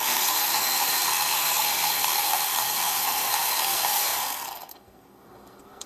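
Milwaukee cordless ratchet motor running steadily for about four and a half seconds, backing a glow plug out of the 7.3 Powerstroke diesel's cylinder head, then stopping. A few faint clicks follow.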